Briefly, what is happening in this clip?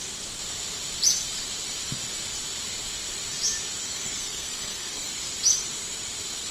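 Forest ambience: a steady high insect drone.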